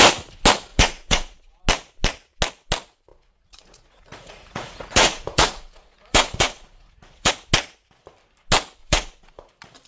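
Pistol shots fired in quick pairs, about eighteen in all, with a pause of about a second and a half before the middle.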